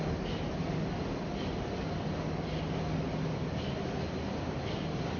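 Loud, steady din of a ship's engine room with its machinery running, with a low hum and a faint tick repeating about once a second.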